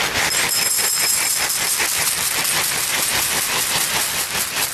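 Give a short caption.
Many small birds chirping and twittering in quick, overlapping calls over a soft outdoor background.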